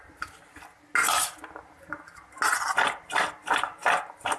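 Chopped raw vegetables tossed in a metal bowl to mix them: one shake about a second in, then a quick run of shakes, about three a second, from about halfway through.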